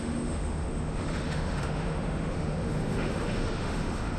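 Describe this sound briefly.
Steady rush of wind and rolling noise while riding an electric scooter, with a constant low rumble.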